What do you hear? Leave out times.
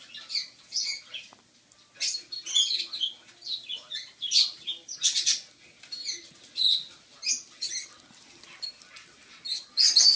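Six-week-old squirrel gnawing a piece of raw carrot: irregular small crunches and clicks of its teeth on the carrot, closely miked.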